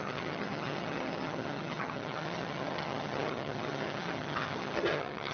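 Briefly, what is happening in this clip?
High-reach demolition excavators at work: steady diesel engine hum under a dense clatter of cracks and snaps as concrete is crushed and debris falls.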